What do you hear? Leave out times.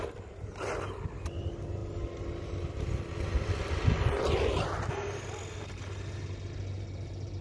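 Battery-powered RC monster truck driving along an asphalt path.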